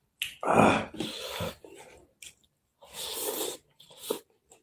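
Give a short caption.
A person chewing mouthfuls of rice and beef heart curry eaten by hand.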